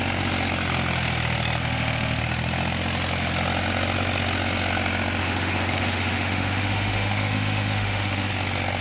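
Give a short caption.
Tractor's diesel engine running steadily as the tractor works through a flooded, muddy paddy field, heard close up from the driver's seat beside its upright exhaust.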